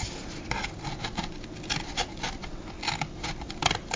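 Small scissors snipping through cardstock: several faint, irregularly spaced short cuts.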